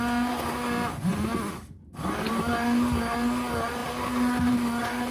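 Tefal immersion blender's motor running in a glass bowl of thick flour batter. It is switched off about a second in, runs again briefly, stops just before two seconds, then starts again and runs steadily, with a few knocks in the middle.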